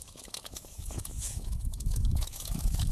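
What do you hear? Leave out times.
A keepnet full of carp being hauled out of a pond.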